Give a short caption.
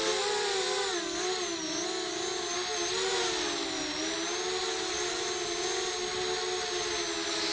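Racing quadcopter's electric motors and propellers whining, heard from its onboard camera: several close tones that rise and fall together as the throttle changes.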